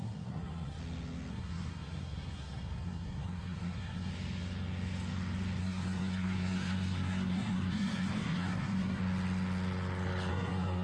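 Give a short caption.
Zenith CH 750 Cruzer light aircraft's UL Power piston engine and propeller at full takeoff power, growing louder as the plane lifts off and passes.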